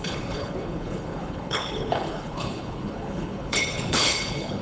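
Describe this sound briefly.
Metal serving utensils clinking against steel chafing dishes and china plates at a buffet counter: a string of about half a dozen sharp ringing clinks.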